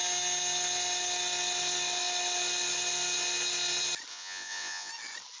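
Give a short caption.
Dremel rotary tool spindle, set low on its speed scale, milling MDF with an end mill on a DIY CNC machine.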